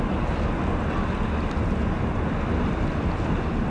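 Steady low drone of the passing container ship Pantonio's engines, with wind rumbling on the microphone.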